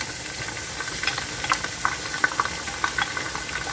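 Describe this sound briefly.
Olive oil sizzling steadily in a pot around a whole chicken and chopped onion, with scattered small pops and spits.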